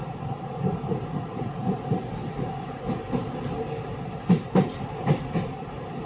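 Osaka Metro 66 series equipment-renewed electric train running on the rails, heard from inside the car: a steady hum with wheels clicking over rail joints, and two pairs of sharp clacks about halfway through as the bogies cross a joint.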